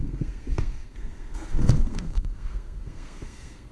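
Camera handling noise: scattered clicks and knocks as the camera is moved and mounted, with a louder thump a little under two seconds in.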